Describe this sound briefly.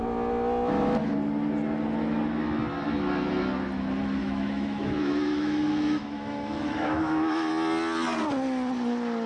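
Alfa Romeo Sprint 1600 hillclimb race car's engine running hard at high revs, holding a steady note for long stretches, with several brief drops in pitch at gear changes.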